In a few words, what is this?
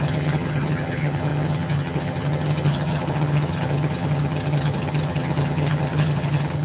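model aircraft engine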